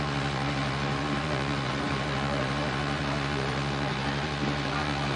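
Steady low mechanical hum, like an idling engine, running unchanged throughout, with one brief louder sound in the first moment.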